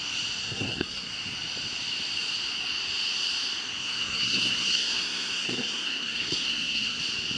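F-15 Eagle fighter jet taxiing, its twin turbofan engines giving a steady high-pitched whine that swells slightly about four and a half seconds in.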